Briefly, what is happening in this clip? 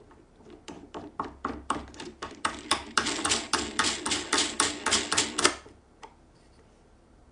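A knurled metal locking knob spun by hand down a threaded rod to clamp a plywood router-table fence: a run of rapid small metallic clicks and rattles as it runs down the threads, getting faster and denser before stopping.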